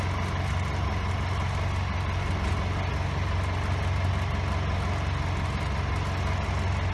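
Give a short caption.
Sailboat's inboard engine running steadily, a low even hum that stays unchanged throughout.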